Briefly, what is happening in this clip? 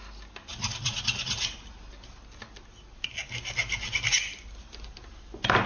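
Small hand file rasping on the soldered metal tip of a discharge cable, to thin it so it fits a terminal block.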